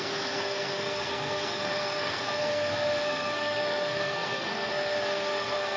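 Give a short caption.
Forsun 1325C nesting CNC router running, its spindle giving a steady whine of several held tones over a constant rushing noise like a vacuum.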